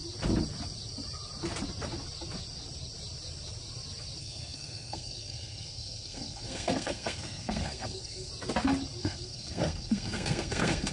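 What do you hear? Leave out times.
Steady high-pitched insect chorus, with scattered knocks and clatters from people stepping on a bamboo slat floor and setting things down.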